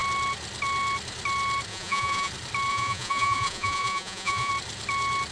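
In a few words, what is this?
reversing alarm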